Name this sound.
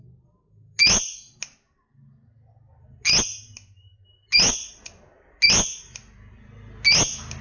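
lovebird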